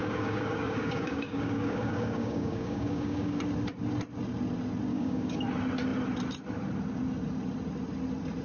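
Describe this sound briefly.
Metal lathe running.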